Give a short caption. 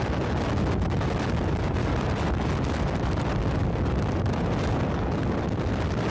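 Strong mountain wind blowing across the microphone: a loud, steady rumble and hiss.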